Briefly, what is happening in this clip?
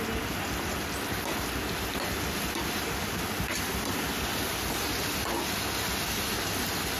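Masala sizzling in a non-stick kadhai as a steel spoon stirs it, the spoon giving irregular sharp clinks against the pan.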